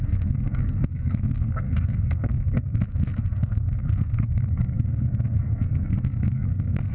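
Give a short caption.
Wind buffeting the microphone and tyres rumbling over a gravel track at speed: a loud, steady, low rumble with faint scattered clicks of stones and rattles.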